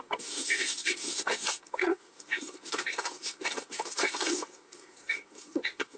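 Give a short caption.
Hands spreading butter over a large, thin sheet of dough and stretching it: soft rubbing and patting with scattered light clicks.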